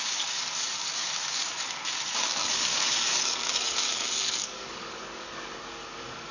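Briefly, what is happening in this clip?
MIG welding on steel.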